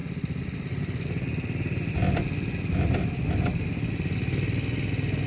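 A small engine running with a continuous low rumble, growing a little louder about two seconds in.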